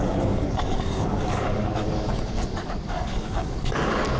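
Steady low rumble of a large indoor badminton hall with faint background chatter, a few light knocks, and one sharp smack about four seconds in.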